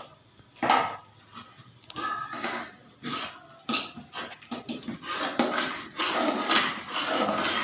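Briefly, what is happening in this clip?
Steel ladle scraping and knocking against the sides and bottom of an aluminium pot in irregular strokes, stirring vermicelli simmering in milk.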